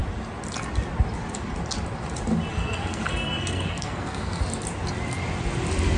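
Soft eating sounds: fingers squishing and mixing curry and rice on brass plates, and chewing, with scattered small clicks.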